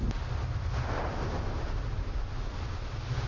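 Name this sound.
rumble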